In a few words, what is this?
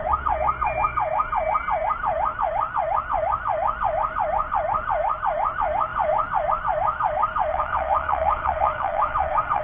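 siren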